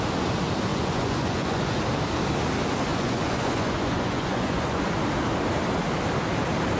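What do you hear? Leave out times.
Big whitewater rapid in a narrow rock gorge: a loud, steady, unbroken rush of churning water.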